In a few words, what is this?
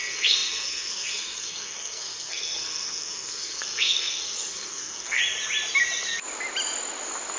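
birds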